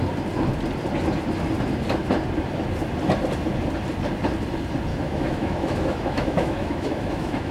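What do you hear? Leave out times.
Coach of a steam-hauled train running along the line: a steady rumble inside the carriage, with the wheels clicking over the rail joints.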